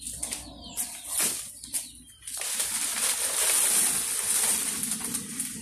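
Dry, dead banana leaves rustling and crackling as they are grabbed and pulled. A few short rustles come first, then a continuous rustle from about two and a half seconds in.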